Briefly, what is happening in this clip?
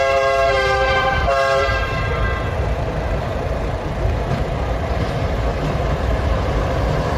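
Electric locomotive's horn sounding in several groups of short, repeated blasts as it approaches.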